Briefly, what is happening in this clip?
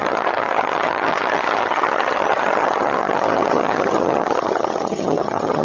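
Wind rushing over the microphone with the rattle of a bicycle rolling fast downhill over a rough track.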